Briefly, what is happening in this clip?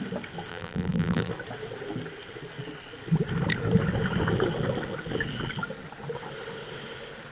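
Scuba diver breathing through a regulator, heard underwater.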